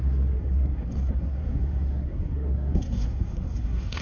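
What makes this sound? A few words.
dog chewing leaves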